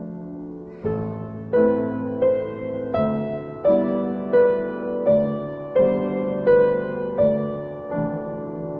Montreal: Saint-Louis-de-Gonzague Church - Saint-Louis-de-Gonzague Church
equipment used: digital recorder, two dynamic microphones and stands
This is a recording of my wife playing the piano for our baby daughter in the church (Reverberant space with arch ceiling). I used ORTF stereo recording techniques with a distance of 140 cm from the sound source.